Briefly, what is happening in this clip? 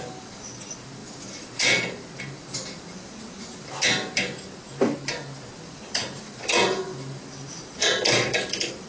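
Metal slide-bolt latch and wire cage door clicking and rattling as a cat paws at the bolt, trying to work it open. The clacks come at irregular moments.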